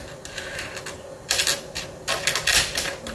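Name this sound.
coins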